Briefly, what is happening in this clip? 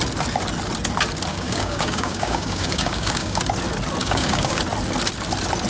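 Horse's hooves clip-clopping on a sealed road as it pulls a buggy, with voices of people in the background.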